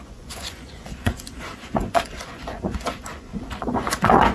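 Pages of a large art album being turned by hand: soft paper rustling and faint handling clicks, with a louder burst of handling noise about four seconds in.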